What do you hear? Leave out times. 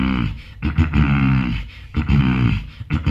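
Beatbox throat bass.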